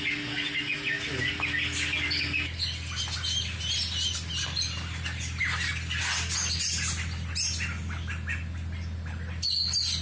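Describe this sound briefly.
Ducklings peeping, a dense run of rapid high chirps over a steady low hum.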